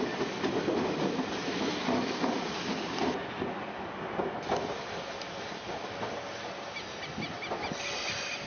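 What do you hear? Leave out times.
CPTM Série 1100 Budd/Mafersa electric multiple unit rolling past as it pulls out of the station.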